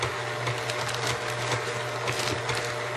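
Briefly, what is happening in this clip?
KitchenAid Ultra Power stand mixer running at a steady speed, its motor humming evenly as the wire whisk beats still-liquid heavy cream in a stainless steel bowl.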